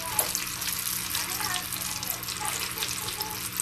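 Battered walleye and crappie pieces deep-frying in hot canola oil: a steady sizzle with a fine crackle of popping bubbles.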